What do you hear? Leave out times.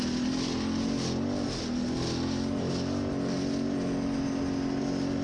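ATV engine running under riding throttle, its pitch rising and falling again and again as the rider speeds up and eases off.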